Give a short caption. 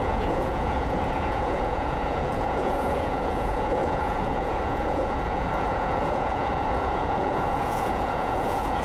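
Electric commuter train running along the track: a steady rumble of wheels on rail under a steady whine.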